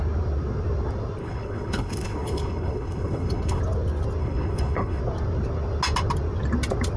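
A spoon stirring a pot of simmering gravy, knocking lightly against the pot with scattered clinks. The loudest pair of clinks comes a little after five and a half seconds in, over a low steady hum.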